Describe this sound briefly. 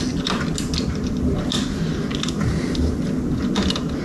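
Small screwdriver clicking and scraping on a plastic thermostat wall plate as its mounting screws are worked out: scattered light clicks.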